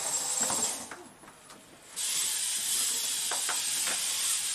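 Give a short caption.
Driving and mechanism motors of an FTC competition robot running with a steady high whine and hiss, with gear noise and a few ticks underneath.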